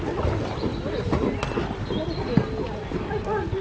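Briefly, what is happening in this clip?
Hoofbeats of a horse cantering on a sand arena, with people talking in the background.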